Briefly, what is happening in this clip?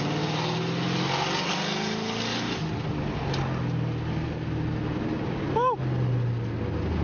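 The 4.6-litre V8 of a 1996 Ford Mustang GT, heard from inside the cabin while driving.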